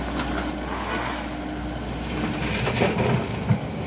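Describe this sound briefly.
Diesel engines of a mini excavator and dump trucks running steadily at an earth-loading site.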